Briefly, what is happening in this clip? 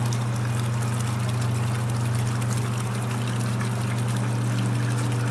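Water pump motor running with a steady hum while water streams from its hose into a plastic bucket.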